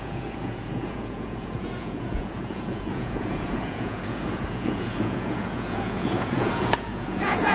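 Stadium crowd noise from a cricket television broadcast: a large crowd's steady murmur, growing a little louder near the end.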